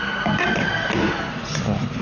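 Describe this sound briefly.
Plastic fog-light trim bezel on a Skoda Fabia being pushed and snapped into the front bumper: a series of sharp plastic clicks and knocks.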